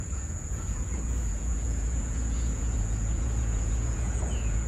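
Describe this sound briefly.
Tropical evening ambience.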